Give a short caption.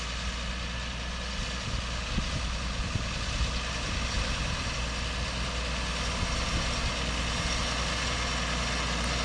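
Claas Arion 610 CIS tractor's six-cylinder diesel engine running steadily under load while pulling a plough through the soil.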